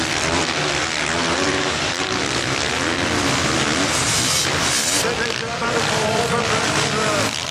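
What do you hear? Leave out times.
Motocross bikes racing on a sand track, engines revving hard and easing off again and again as riders go through corners and over jumps, the pitch rising and falling throughout.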